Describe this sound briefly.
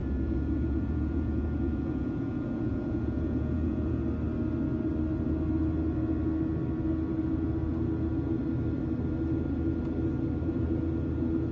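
Cabin noise aboard a Boeing 737-800 in its climb after takeoff: the steady, loud rumble and hum of its CFM56 turbofan engines and airflow, with faint tones above it that drift slowly in pitch.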